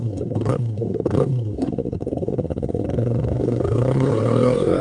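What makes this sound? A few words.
motorcycle engine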